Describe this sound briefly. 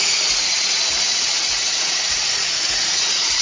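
Handheld electric whisk running steadily in a bowl, beating cream cheese cubes into whipped topping mix.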